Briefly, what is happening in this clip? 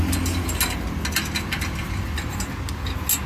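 Steel exhaust U-bolt clamp and hanger being fitted by hand around an exhaust pipe: irregular clinks and rattles of loose metal parts, with nuts started on the threads.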